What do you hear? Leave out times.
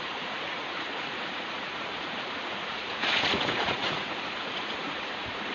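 Steady rushing outdoor background noise.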